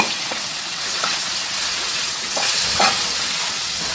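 Hot oil sizzling in a steel kadhai as powdered spices, curry leaves and dried red chillies fry while being stirred with a wooden spoon. A few sharp clicks, the loudest about three seconds in.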